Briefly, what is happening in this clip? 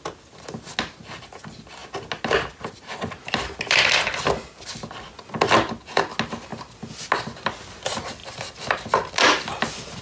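Irregular clicks, scrapes and knocks as a metal carriage bolt is worked by hand into a hole through a wooden table leg and frame, with several louder knocks among them.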